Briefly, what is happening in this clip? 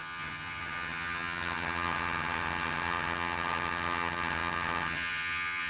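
Hitachi 33 cc two-stroke brush cutter engine idling.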